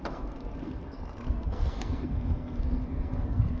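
Bicycle riding along a street: wind buffeting the microphone and tyre rumble, with a faint steady hum underneath. The rumble grows louder about halfway through.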